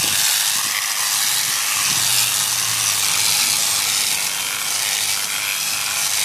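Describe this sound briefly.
Honda HHH 36 AXB cordless hedge trimmer running and cutting through hedge foliage, its reciprocating blades chattering steadily.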